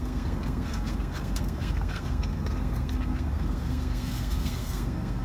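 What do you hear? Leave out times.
A person chewing food, with small crunches and mouth clicks, over a steady low hum inside a car.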